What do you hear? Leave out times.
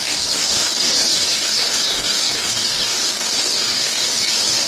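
Pork chops frying in hot oil, a steady sizzle.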